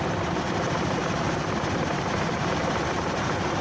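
Steady engine drone with a low hum.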